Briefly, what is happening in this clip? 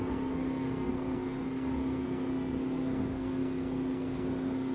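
Motorboat engine running at a steady cruising speed, one unchanging drone, over the hiss and rush of the wake.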